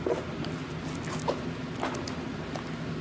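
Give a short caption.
Sticky glitter slime being kneaded and pulled apart by hand, giving a few scattered wet clicks and pops.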